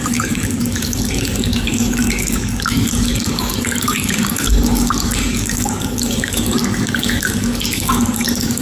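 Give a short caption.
Hot spring water running and dripping into a rock-lined bath: a steady trickle with a constant patter of drops.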